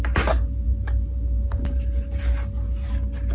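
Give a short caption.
Paper towel rubbing and scraping along the grooved top of a clock radio case, with a few sharp clicks and knocks of handling earlier on. A steady low hum runs underneath.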